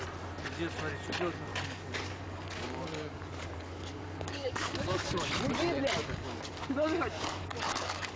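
Indistinct voices of several young men calling out, with scattered sharp clicks and knocks over a steady low hum.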